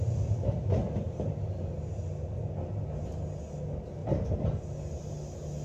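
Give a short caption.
Electric train running along the track, heard from inside the driver's cab: a steady low rumble and hum, with a few knocks from the wheels.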